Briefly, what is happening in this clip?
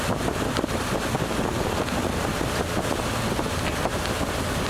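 Wind on the microphone and water noise heard from a small boat on open harbour water, with a low steady hum underneath.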